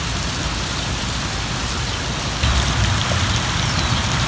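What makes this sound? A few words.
fountain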